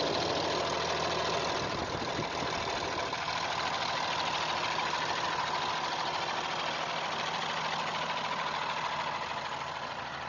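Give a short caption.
Heavy truck's diesel engine idling steadily, heard close up at the open engine bay, with a steady whine over the engine note.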